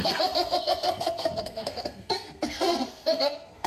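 A baby's belly laugh: a fast run of short laughs, about seven a second, for two seconds, then a few shorter bursts of laughter.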